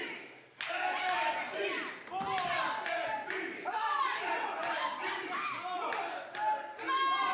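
Small wrestling crowd shouting and cheering in a hall, many voices overlapping, with scattered claps and thuds; a sharp clap or thud about half a second in.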